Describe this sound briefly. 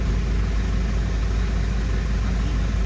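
Diesel truck engine idling steadily: an even low rumble that holds the same pitch throughout.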